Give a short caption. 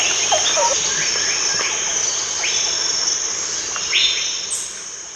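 Rainforest ambience.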